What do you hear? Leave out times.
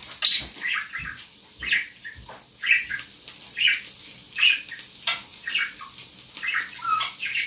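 Small pet birds in a cage chirping repeatedly in short calls.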